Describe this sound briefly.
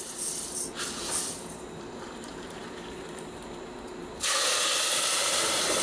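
Water poured from an electric kettle into a stainless-steel saucepan.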